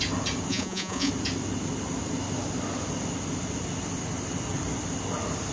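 A steady low hum with a hiss over it, with a quick run of sharp ticks, about four a second, that stops about one and a half seconds in.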